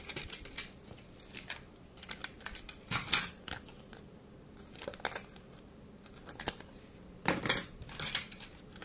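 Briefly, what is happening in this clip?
Hard plastic Plarail toy track pieces clicking and knocking as they are handled, with a clear plastic bag crinkling.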